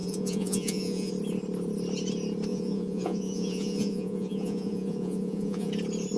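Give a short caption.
Small birds chirping.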